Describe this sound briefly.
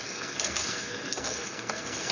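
Wooden spoon stirring and scraping drained adzuki beans and sugar in a metal saucepan over a gas flame, with scattered scrapes and knocks over a steady hiss. The sugar is beginning to dissolve in the water left on the beans.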